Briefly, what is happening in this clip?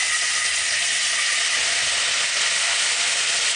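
Marinated chicken pieces sizzling as they are dropped one by one into hot oil and butter in a nonstick frying pan.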